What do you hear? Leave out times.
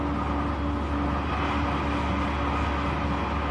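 Running sound of a JR East E531 series electric train at speed, heard inside a motor car.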